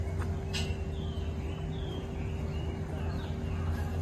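Outdoor background with a steady low hum, over which small birds give a series of short chirps. There is a single sharp click a little under a second in.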